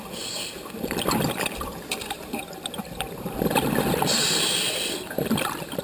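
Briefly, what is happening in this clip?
Underwater sound of scuba breathing through a regulator.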